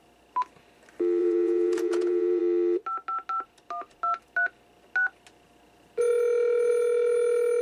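AT&T 5655 base unit speakerphone going off-hook and dialing: a short key beep, then a dial tone for about two seconds, then about seven touch-tone digits dialed in quick succession. Near the end a steady ringback tone comes on for about two seconds as the call goes through.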